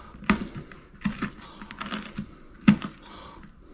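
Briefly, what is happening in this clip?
Irregular sharp clicks and taps of a knife working along a longnose gar's hard scales on a wooden cutting board.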